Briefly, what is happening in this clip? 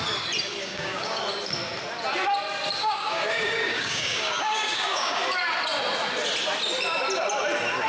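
Voices of the crowd and players echoing in a high school gym during live basketball play, with the ball being dribbled on the hardwood floor.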